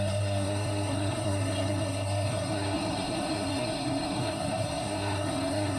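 Steady electric hum and buzz of a hydraulic press's motor-driven pump running with the ram stopped.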